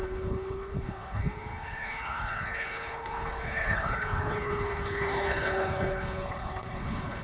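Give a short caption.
Electric motor and propeller of an E-flite Scimitar RC plane whining in flight.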